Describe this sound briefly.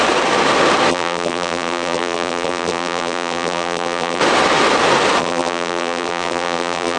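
Steady tyre and road noise from a car cruising at an even speed, a constant rushing sound with a faint steady hum under it.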